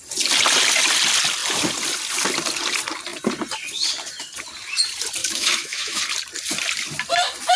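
A rooster crows once near the end, a single call about a second long. Before it, rustling and scattered knocks as feed is handled at the bucket and trough.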